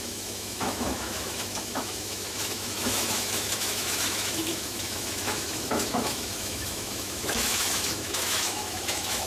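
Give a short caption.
Thinly sliced onions sizzling steadily in hot oil in a frying pan.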